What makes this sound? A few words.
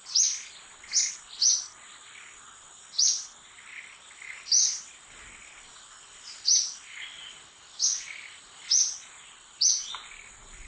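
bird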